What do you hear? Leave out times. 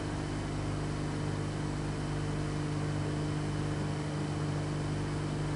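Steady electrical hum over an even hiss, with no sounds of chopping or other work.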